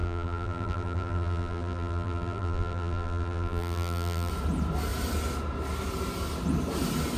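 Large-format inkjet printer running a step-alignment test print, its print-head carriage sweeping across the media: a steady low rumble and a thin steady whine, with a high hiss joining about a third of the way in and dipping twice, about two seconds apart.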